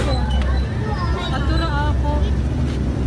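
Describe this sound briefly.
Busy street sound.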